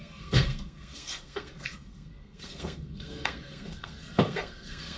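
Light handling noises of sewing tools on a cloth-covered cutting table: a tape measure being picked up and moved. One sharp knock about half a second in, then scattered small clicks and knocks.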